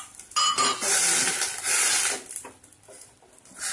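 A metal utensil clinks twice against an aluminium cooking pot. Then comes a rough scraping noise as rice flour is worked into boiling water in the pot, with a shorter scrape near the end.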